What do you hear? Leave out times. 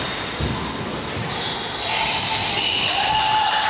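Basketball game sounds in a large gymnasium: the ball thuds on the wooden court a couple of times among high squeaks of shoes.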